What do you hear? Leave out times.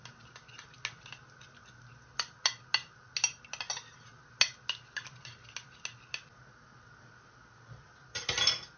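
A utensil beating duck eggs and yogurt together on a china plate, its tip clicking irregularly against the plate.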